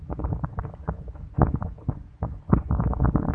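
Irregular low rumbling and crackling on a handheld phone's microphone, in uneven pops several times a second, typical of wind and handling noise as the camera moves.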